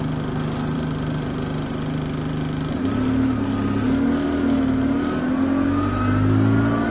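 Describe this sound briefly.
The XFE-converted bus's diesel engine and driveline, heard from inside the passenger saloon while driving.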